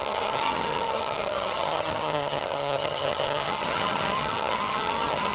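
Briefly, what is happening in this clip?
Loud onboard sound of a shifter kart's two-stroke racing engine at speed, its pitch climbing and falling over and over as it accelerates out of corners and comes off the throttle into the next.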